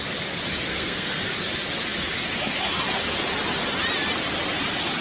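Water pouring over a dam spillway into the pool below, a steady even rush.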